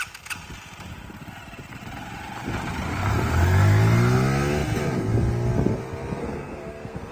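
Motorcycle pulling away and accelerating, its engine note climbing in pitch, dropping briefly about four and a half seconds in and climbing again, then fading as the bike rides away.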